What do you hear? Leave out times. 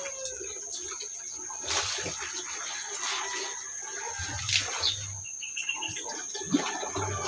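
Clothes being washed by hand in plastic basins: water sloshing and splashing as the wet cloth is lifted and wrung, with a tap running into a bucket. Chickens cluck in the background, and a steady high-pitched tone runs underneath.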